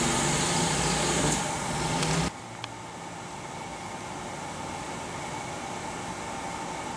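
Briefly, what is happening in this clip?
Trumpf TruLaser Tube 5000 CNC tube laser cutter running: a loud, steady machine hum and hiss with a wavering low drone.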